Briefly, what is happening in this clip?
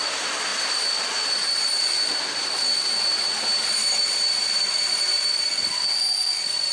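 A passenger train hauled by an EP07 electric locomotive rolls past.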